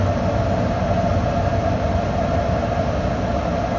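Pellet grill's combustion fan running steadily while the grill heats toward its set temperature: a constant whir with a low hum underneath.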